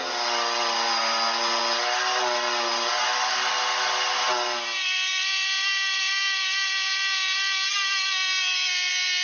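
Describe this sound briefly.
Table-mounted jigsaw cutting a curve in thin plywood: a steady motor whine whose pitch shifts several times.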